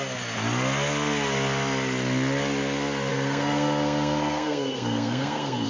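Motorbike engine running loud and close, held at a steady pitch that dips briefly about half a second in, then drops and rises again near the end as the throttle is eased off and opened.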